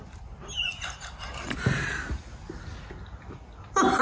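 Mostly quiet with a few faint small noises, then about four seconds in, loud high-pitched laughter breaks out in quick stuttering pulses.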